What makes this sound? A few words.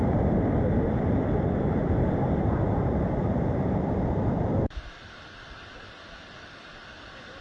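river water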